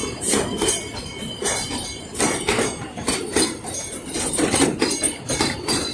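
Wheels of narrow-gauge wooden passenger carriages clacking over rail joints as the train rolls past, a quick irregular run of sharp metallic knocks over a low rumble.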